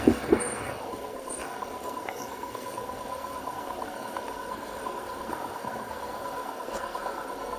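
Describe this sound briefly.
A car engine running at idle, heard from inside the car, slowly growing quieter.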